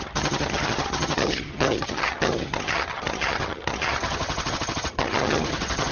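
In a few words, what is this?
gunfire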